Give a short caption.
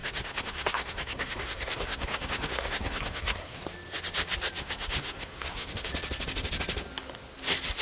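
A sponge scrubbing the wet, shampooed fur of a plush toy dog.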